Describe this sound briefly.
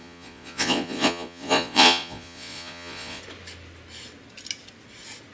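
A new brake rotor being slid over the wheel studs onto the rear hub: a quick run of light metal clinks.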